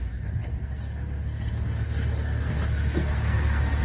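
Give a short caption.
Vehicle engine idling with a steady low hum, with a few short bird chirps early on.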